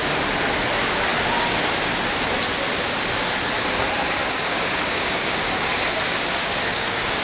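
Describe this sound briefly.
Steady rush of falling water, an even hiss that does not change.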